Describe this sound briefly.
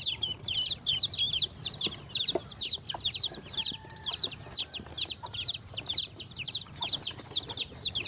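A flock of baby chicks and ducklings peeping constantly, a dense chorus of high, quick, falling peeps with occasional faint taps underneath.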